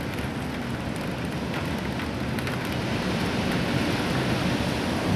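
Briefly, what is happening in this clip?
Heavy rain falling steadily, with many close drops ticking on surfaces.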